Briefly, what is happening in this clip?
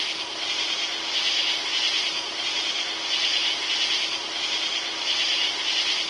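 Steady swishing hiss that swells and fades in an even rhythm, over a faint steady hum.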